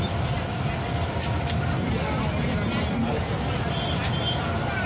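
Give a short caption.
Steady low drone of an Ashok Leyland Viking diesel bus cruising on the highway, with engine and road noise heard from inside the passenger cabin.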